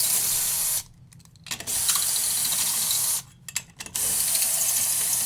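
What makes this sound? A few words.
air tool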